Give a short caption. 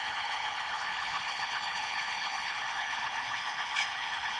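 Model diesel locomotive running slowly: a sound decoder's diesel engine sound through a tiny onboard speaker, thin with no bass, mixed with wheel and track clatter.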